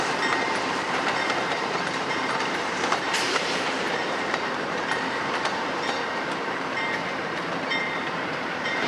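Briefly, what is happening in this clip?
Amtrak passenger coaches rolling past on the rails, wheels clicking over the track, with faint steady high whines.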